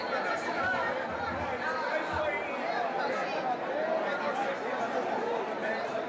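Crowd chatter: many people talking at once in a packed group. Near the end one voice rises above the rest.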